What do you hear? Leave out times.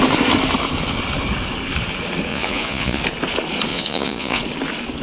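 Pivot Mach 5.5 mountain bike riding down leaf-covered dirt singletrack: tyres rolling over dirt and leaves, with wind buffeting the microphone.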